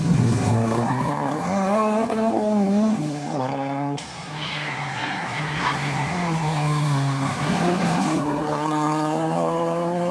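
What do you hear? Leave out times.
Subaru Impreza rally cars' flat-four engines revving hard through the gears as several cars in turn come through the bends and pass, the engine pitch repeatedly climbing, dropping at each gear change and lifting off.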